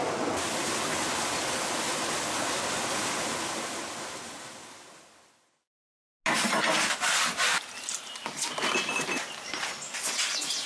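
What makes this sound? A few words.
wood stove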